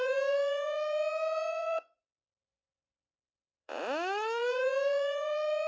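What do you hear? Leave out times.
A fire alarm speaker/strobe sounding a slow whoop tone.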